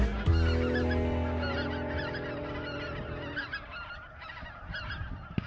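A large flock of snow geese calling, many high yelping calls overlapping without a break. For the first half a held low chord sounds under them and then fades out.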